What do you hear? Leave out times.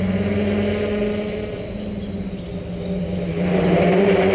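Small electric T-copter's three propellers and motors buzzing in flight, a steady hum that shifts slightly in pitch.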